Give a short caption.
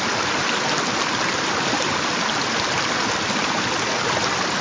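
Small, shallow natural stream running over a little cascade: a steady, unchanging rush of flowing water, brighter in the upper range than in the low.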